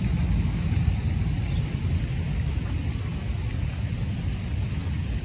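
Steady rain falling, an even hiss of drops, over a low steady rumble.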